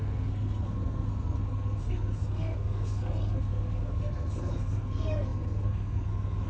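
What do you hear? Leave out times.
A boat's engine runs with a steady low drone as it cruises, and indistinct voices talk in the background.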